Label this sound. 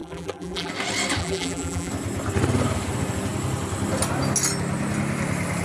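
motorcycle engine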